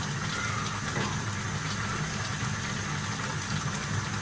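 Chopped tomatoes simmering in a saucepan on a gas burner: a steady bubbling with faint scattered pops over a low steady hum.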